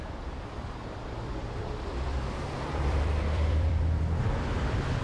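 Car driving on a wet road: steady tyre hiss over a low engine and road hum, which swells louder about three seconds in.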